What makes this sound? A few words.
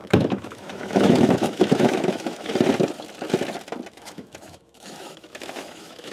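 rock rubble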